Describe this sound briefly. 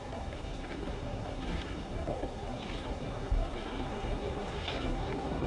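Shallow water lapping and trickling.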